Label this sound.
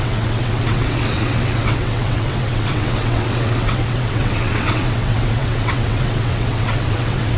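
clock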